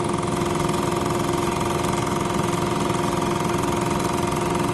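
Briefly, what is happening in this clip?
Steady machine hum with a few held tones and a fine, fast flutter: the running noise of the film-transfer equipment, since the regular 8mm footage itself carries no sound.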